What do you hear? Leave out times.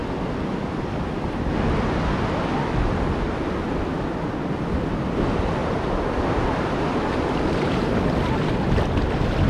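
Ocean surf breaking and washing on a sandy beach, a steady rush that swells now and then, with wind rumbling on the microphone.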